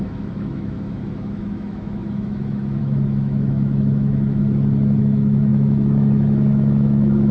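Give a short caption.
Kenworth W900 semi truck's engine and road noise heard from inside the cab while driving through a road tunnel.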